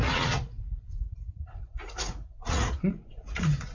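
Hands rubbing and scraping across a cardboard shipping case and shifting it, in a few short rasping bursts: one at the start and two a little past the middle.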